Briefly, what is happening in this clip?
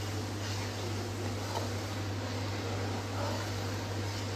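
Chopped chillies frying in plenty of oil in an aluminium wok, a steady sizzle with a metal ladle stirring now and then, over a steady low hum.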